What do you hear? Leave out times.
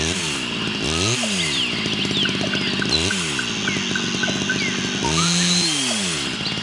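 Rainforest ambience: a steady high insect drone and scattered bird chirps.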